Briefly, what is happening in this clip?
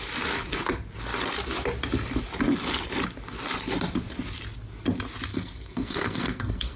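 Slime being squished and kneaded by hand.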